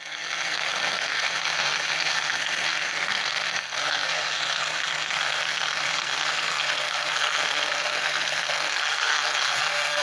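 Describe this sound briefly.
Electric angle grinder fitted with a paper disc, running and cutting through a small PVC pipe: a steady high-pitched whine and grinding noise.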